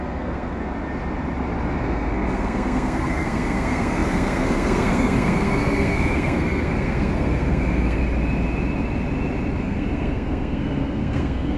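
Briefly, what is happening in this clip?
ČD class 754 "Nurek" diesel-electric locomotive pulling a passenger train out of the station, its engine running under load and a whine rising steadily in pitch as the train gathers speed.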